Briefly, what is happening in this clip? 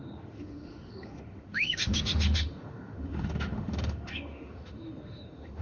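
Cockatiels calling: faint scattered chirps.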